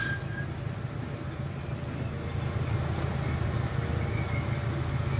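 Chance C.P. Huntington miniature train running slowly, its engine a steady low hum under the rolling coaches, with a brief high squeal near the start.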